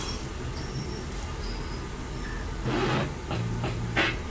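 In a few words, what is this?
music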